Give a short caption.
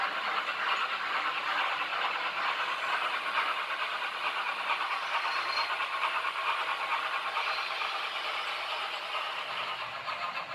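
Model railway train running on the layout's track: a long train of flat wagons hauled by a camouflaged BR 42 steam locomotive model, giving a steady rolling rattle of many small wheels on the rails together with the hum of the locomotive's motor.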